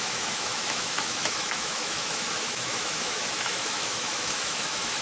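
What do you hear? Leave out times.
Steady rush of a small waterfall pouring into a rock pool.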